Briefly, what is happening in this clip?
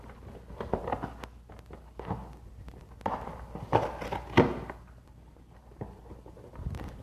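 A boxer dog biting and tearing a cardboard box.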